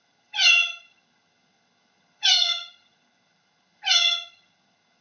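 African grey parrot giving three short, alike calls about two seconds apart, each dipping slightly in pitch at its end.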